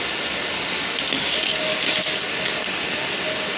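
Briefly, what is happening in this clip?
Brittle honeycomb hash oil and the paper under it being handled.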